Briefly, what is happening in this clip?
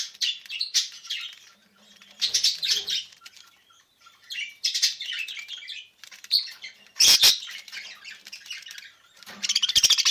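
Budgerigars chattering and chirping in repeated bursts of high, rapid warbling.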